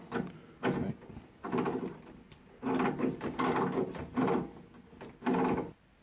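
Water pump pliers tightening a fitting inside a combi boiler, giving a series of about seven short creaks, each under half a second, as the fitting is turned.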